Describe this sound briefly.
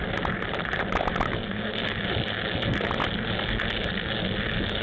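Mountain bike riding over snowy pavement, heard through a bike-mounted camera: steady wind and tyre rumble.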